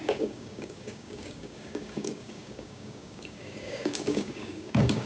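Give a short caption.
Scattered clicks and sharp knocks of tableware being handled: a plastic squeeze bottle of barbecue sauce poured, capped and set down at the plate.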